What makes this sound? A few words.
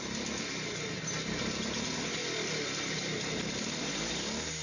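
moped engine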